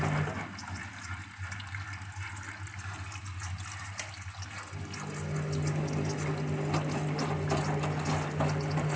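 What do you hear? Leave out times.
Candy front-loading washing machine on its final rinse, the wet load tumbling and water sloshing and splashing in the drum. Under the water noise the drum motor hums steadily.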